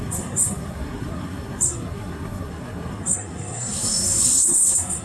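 Short high-pitched chirps from small animals, a few spread out and then a quick run of falling whistles near the end, over a steady low rumble.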